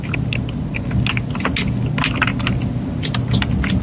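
Typing on a computer keyboard: a run of short, irregular key clicks over a faint low hum.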